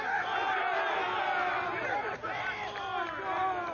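Crowd of many voices shouting and cheering at once. It starts suddenly and is loudest in the first two seconds, then eases off near the end.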